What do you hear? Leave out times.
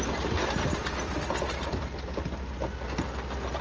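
Heavy diesel engine of earthmoving machinery running steadily.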